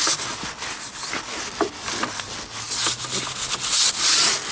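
Stiff-bristled scrub brush scrubbing the boat's deck in quick, irregular strokes, working a degreaser into grease buildup.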